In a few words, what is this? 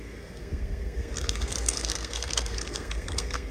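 footsteps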